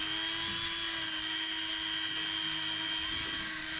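Electric deep-drop fishing reel's motor whining steadily as it winds line against a heavy fish, straining under the load.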